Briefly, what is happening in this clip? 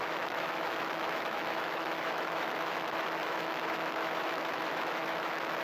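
Onboard sound of an FPV Raptor radio-controlled plane in flight. Its electric pusher motor and propeller hum at one steady pitch under a loud, even rush of wind on the camera microphone.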